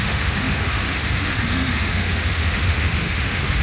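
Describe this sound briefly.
Water fountain splashing steadily, an even rushing noise.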